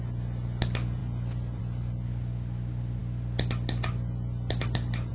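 Computer keyboard keys clicking in short quick runs: two clicks, then runs of four and five keystrokes, over a low steady hum.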